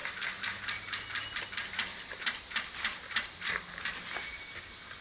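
Airsoft gunfire during a game: an irregular run of sharp clicks from electric airsoft guns and their BBs, several a second, thinning out after about four seconds.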